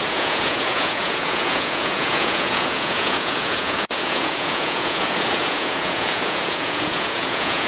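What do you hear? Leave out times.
Rain falling steadily, an even hiss of many drops without let-up.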